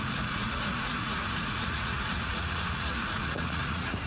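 DeWalt cordless drill boring a pilot hole through the bus's sheet-metal skirt panel: a steady grinding whir, with two small clicks near the end. The driller suspects the drill's battery is going flat.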